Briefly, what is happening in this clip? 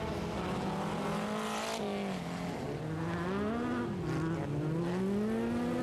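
Race car engines revving on a dirt track, the pitch climbing and dropping again and again as the cars accelerate and lift off, with a steady noisy background.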